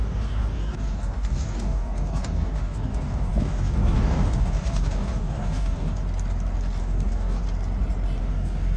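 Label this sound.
truck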